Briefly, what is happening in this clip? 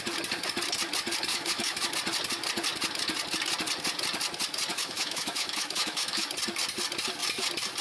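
12 hp single-cylinder stationary diesel engine running steadily with a rapid, even beat, belt-driving a chaff cutter that is chopping green fodder.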